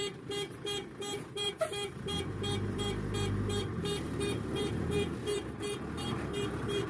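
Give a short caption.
Diesel dump truck running while backing up.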